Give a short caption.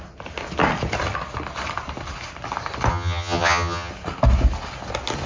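Labrador puppy nosing and pawing at a moulded cardboard egg tray on a wooden floor: irregular light knocks and scrapes as the pulp carton is bumped and shoved along the boards.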